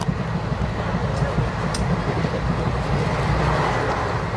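Running noise inside a moving train carriage: a steady low rumble with a few faint clicks.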